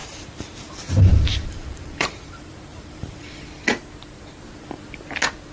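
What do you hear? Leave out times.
Kisses on a kitten: a few separate short lip-smacking kiss sounds.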